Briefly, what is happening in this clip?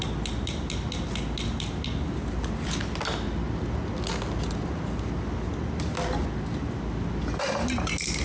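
Aerosol spray-paint cans hissing in many short, quick spurts, in clusters, as paint is sprayed onto a canvas. A few metallic clanks of cans being knocked or set down come between them.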